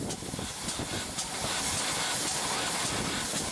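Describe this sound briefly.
Steam locomotive running, heard from its footplate: a constant steam hiss over the rumble of the wheels on the rails.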